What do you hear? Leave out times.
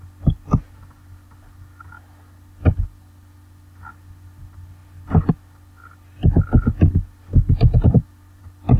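Computer keyboard keys clicking as text is typed.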